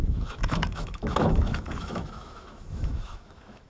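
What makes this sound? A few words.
boat floor thumps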